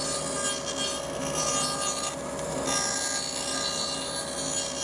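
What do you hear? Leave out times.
Laguna 1412 bandsaw running with a steady hum while its blade cuts a circle through a plywood board on a pivoting circle-cutting jig, the wood hissing and rubbing against the blade.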